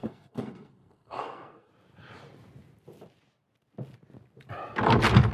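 Tense breathing: a few short sharp breaths and gasps, with a louder burst of sound near the end.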